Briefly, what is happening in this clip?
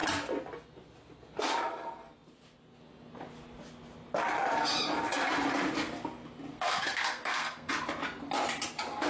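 Aluminium beer can being pushed along a hardwood floor by a small dog.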